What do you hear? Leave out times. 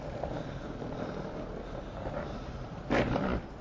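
Longboard wheels rolling over block paving: a steady rumble and rattle.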